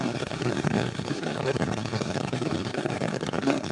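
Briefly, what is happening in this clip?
Steady rushing background noise with no clear pattern, about as loud as the speech around it.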